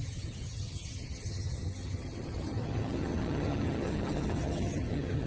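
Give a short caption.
Freight cars (tank cars and gondolas) rolling past.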